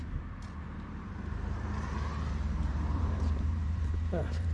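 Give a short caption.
Passing road vehicles.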